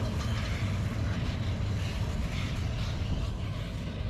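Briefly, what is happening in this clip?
Tractor-drawn Krone Combi Pack 1500 baler-wrapper working, heard close up: a steady, loud mechanical running of the machine and the tractor engine.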